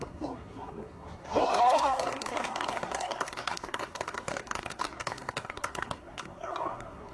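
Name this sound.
shouting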